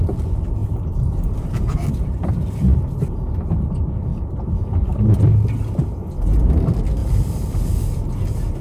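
A car being driven, its engine and tyres making a steady low rumble.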